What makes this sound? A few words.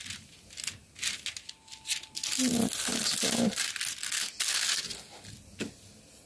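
plastic film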